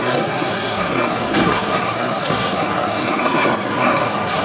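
Laboratory stirrer motor running steadily with a hum while stirring a caffeine sample in water. A few short clicks sound over it, the sharpest near the end.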